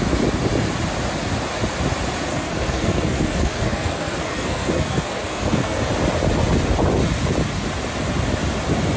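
Narmada River in flood, its brown water rushing and churning over rock rapids in a loud, steady rush, with gusts of wind buffeting the microphone.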